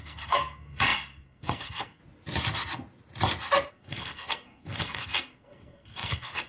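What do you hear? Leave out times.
Chef's knife slicing an onion on a wooden cutting board.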